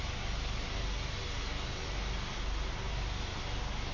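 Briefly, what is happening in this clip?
Airbus Helicopters AS365 Dauphin, a twin-turbine helicopter, running on the ground with its main rotor turning before lift-off. It makes a steady low rotor thrum under a turbine hiss, swelling slightly in loudness now and then.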